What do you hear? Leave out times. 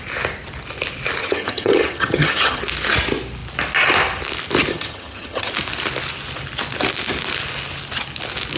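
Blue slime being peeled out of a plastic mould and stretched and folded by hand, with sticky crackling and popping.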